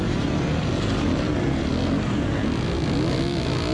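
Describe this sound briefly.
Dirt bike engine revving up and down over and over as it is ridden hard off-road, heard close on a GoPro, over a constant low rumble.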